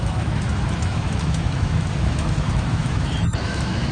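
Steady low rumble of street background noise beside a charcoal fish grill, with faint light ticks and one sharp knock about three and a half seconds in.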